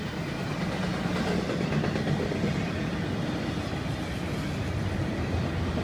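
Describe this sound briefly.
Freight train cars rolling past close by: a steady rumble with the clickety-clack of wheels over rail joints.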